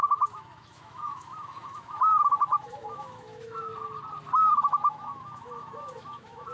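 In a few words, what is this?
zebra dove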